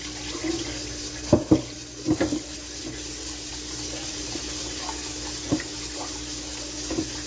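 Kitchen tap running as rice is washed in a stainless steel pot at the sink, with the rinse water poured off. The pot knocks a few times.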